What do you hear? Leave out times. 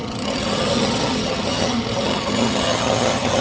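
Leaf vacuum's gas engine running steadily with a constant low hum.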